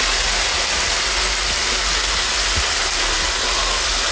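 Ground meat sizzling steadily in a frying pan on the stove.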